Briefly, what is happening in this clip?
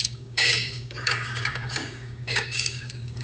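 Hand ratchet wrench clicking in irregular runs, with metallic clinks and rattles, as the power steering pump's 13 mm mounting bolts are backed out; a steady low hum runs underneath.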